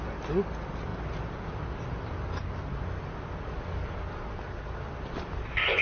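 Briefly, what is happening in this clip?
Diesel freight locomotive approaching, a steady low engine rumble.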